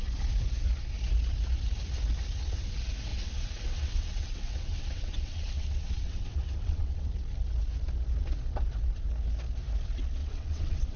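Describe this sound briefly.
Low, steady rumble of a vehicle driving slowly along a rough, muddy dirt track.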